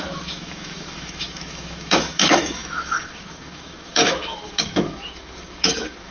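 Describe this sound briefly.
A metal cooking spoon clinking and scraping against a frying pan as squid pieces are stirred, with a handful of sharp, irregular clanks.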